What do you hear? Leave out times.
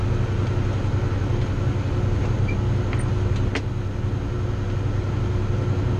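Airport snow plow truck driving with its plow raised, its engine giving a steady low drone inside the cab.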